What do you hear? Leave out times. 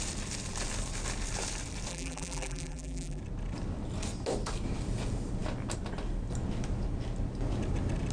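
Soft rustling and crinkling.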